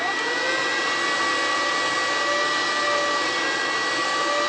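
Steady whir of a small electric motor with a faint, slightly wavering whine: the drill that spins the lathe, turning the walnut spindle while oil is rubbed on with a cloth.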